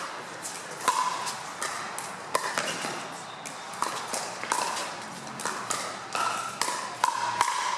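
Pickleball rally: paddles hitting a plastic pickleball back and forth, about a dozen sharp hollow pops, each with a brief ringing ping.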